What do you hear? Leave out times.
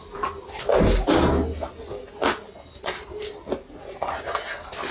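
Close-miked chewing and mouth noises of a person eating rice and chicken curry by hand: irregular wet smacks and clicks.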